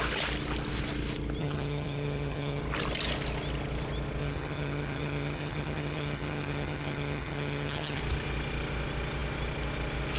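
Steady drone of a bowfishing boat's motor, with a few short splashes as an arrowed buffalo fish thrashes at the surface and is pulled in.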